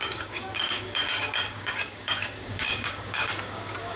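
A series of irregular sharp clinks and scrapes of a ceramic dish and utensil against a glass bowl as thick yogurt is scraped out onto fish pieces.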